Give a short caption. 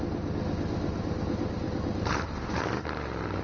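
1993 Chevy Silverado's 5.7-litre V8 running, heard at the exhaust.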